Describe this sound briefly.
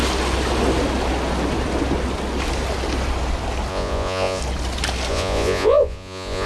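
Ocean surf washing and breaking against the rocks of a jetty, a steady noisy wash.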